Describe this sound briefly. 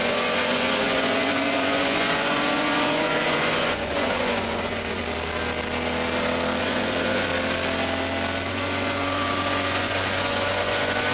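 BMW E30 race car's inline-six engine at full racing load, heard from inside the stripped cabin over wind and road noise.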